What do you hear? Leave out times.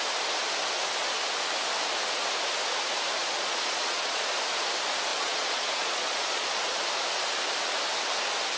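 Rushing water of a river waterfall and rapids: a steady, even noise with no breaks.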